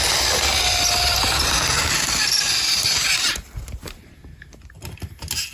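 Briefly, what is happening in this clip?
Battery-powered toy train engine running on plastic track.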